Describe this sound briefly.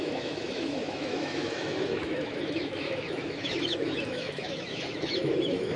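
A flock of domestic pigeons cooing continuously, many low coos overlapping, with occasional short clicks among them.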